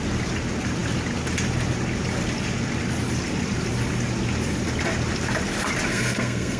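Steady low hum of background machinery, with a few light clicks and knocks of plastic seedling trays being handled and set down on a table, mostly between about four and a half and six seconds in.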